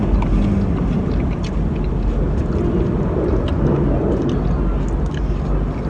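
Two people chewing and biting into breaded chicken nuggets with sauce: soft, wet mouth sounds with scattered small clicks.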